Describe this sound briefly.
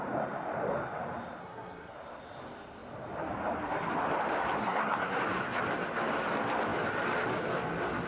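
Jet noise from a JF-17 Thunder fighter's single Klimov RD-93 turbofan during a flying display.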